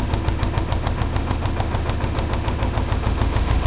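Narrowboat diesel engine running steadily while cruising, with an even, fast beat of knocks over a low rumble.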